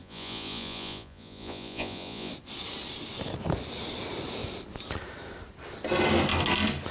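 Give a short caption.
A person breathing slowly in and out close to the microphone, several breaths in a row.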